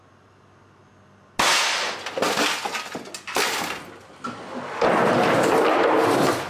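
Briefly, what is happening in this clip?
A compressed-air cannon built from a fire extinguisher tank with a solenoid valve fires a glass marble into a metal toaster.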